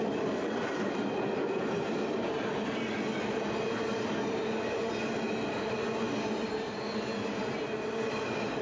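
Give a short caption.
Steel coal cars of a long freight train rolling past at speed: a loud, steady rumble and rattle of wheels on rail, with steady ringing tones from the wheels held over it.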